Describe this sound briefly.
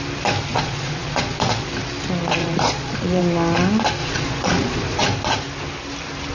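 Onion and garlic sizzling in butter in a metal wok, with a steady frying hiss.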